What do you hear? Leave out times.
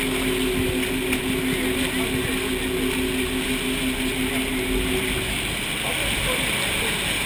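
Maid of the Mist tour boat under way: a steady engine hum over a constant rush of wind and water.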